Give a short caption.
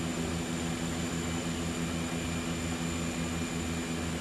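A DHC-6-300 Twin Otter's two turboprop engines and propellers running steadily in the cockpit through the approach and landing, with a pulsing low hum.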